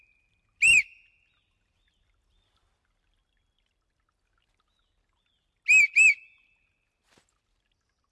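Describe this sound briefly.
Hand-held whistle blown in four shrill blasts with a wavering pitch.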